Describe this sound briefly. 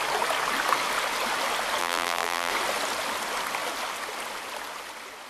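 A shallow mountain river babbling and gurgling, its flow beginning to rise in early spring, heard close up from within the stream.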